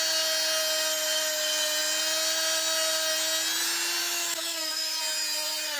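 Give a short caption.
Small electric power tool motor running steadily at high speed.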